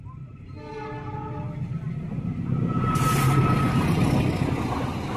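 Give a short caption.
Container freight train passing.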